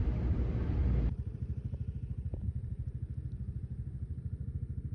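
Loud wind rush with an engine rumble, then about a second in a sudden cut to a small scooter engine idling with a steady rapid putter.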